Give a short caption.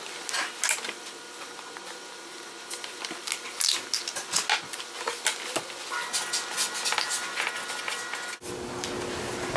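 Marker pen scratching and tapping on paper in short, irregular strokes, with scattered sharp clicks; the sound breaks off abruptly a few times.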